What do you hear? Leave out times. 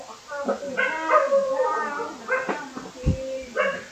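Indistinct voices in the background, with no clear words.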